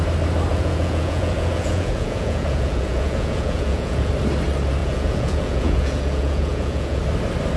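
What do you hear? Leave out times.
Taiwan Railway DR2300-series diesel railcar running steadily with a low engine drone as it rolls along the track.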